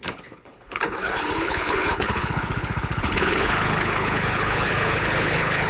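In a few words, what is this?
lawn mower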